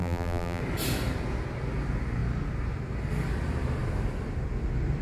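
Steady low rumble of outdoor background noise, with a short hiss about half a second in.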